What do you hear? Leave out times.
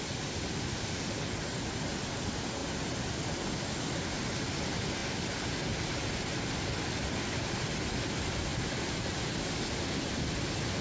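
A tall waterfall in heavy flow, about 20 m high, plunging into its pool: a steady, unbroken rush of falling and splashing water.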